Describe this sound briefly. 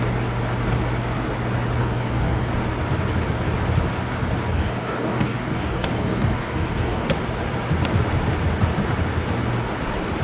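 Typing on a computer keyboard.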